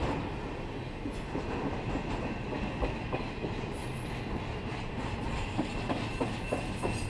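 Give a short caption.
Intermodal freight train of truck trailers on flatcars passing close by: steady wheel-on-rail noise.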